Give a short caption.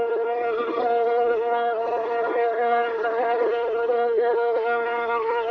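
ACA P-50 rotating electromechanical siren sounding the steady Alert tone at full speed.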